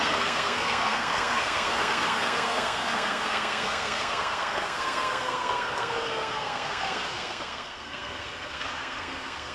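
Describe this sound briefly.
Steady hiss of heavy rain and wet-road spray.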